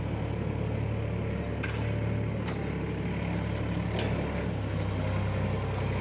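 Forklift engine idling steadily, with a few sharp light knocks in the middle.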